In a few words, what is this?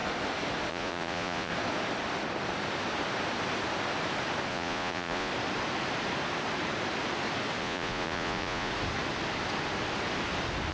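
waterfall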